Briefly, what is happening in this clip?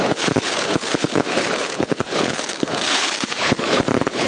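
Professional fireworks display firing continuously: a dense, unbroken barrage of rapid bangs and crackle.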